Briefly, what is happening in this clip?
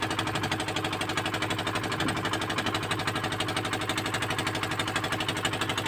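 A small boat's engine running loud and steady at a constant speed, with a fast, even pulsing beat.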